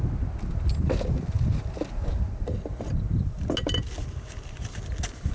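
Wind buffeting the microphone as a steady low rumble, with a few scattered light knocks and clicks; one near three and a half seconds in is a short ringing clink.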